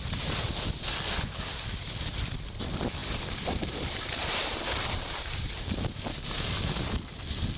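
Wind buffeting a moving action camera's microphone, over the hiss of skis sliding on packed snow, with short scraping swells as the skis turn.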